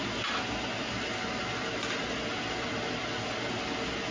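Metal kitchen tongs click against a wire cooling rack as a naan is set down, a sharp click about half a second in and a fainter one about two seconds in, over a steady fan-like hum.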